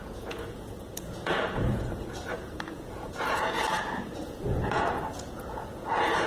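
Handling noise from a plastic USB converter cable and plug being moved about by hand: a few sharp clicks and knocks among irregular bursts of rustling.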